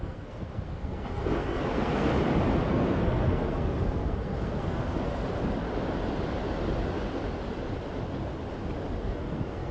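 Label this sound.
ocean waves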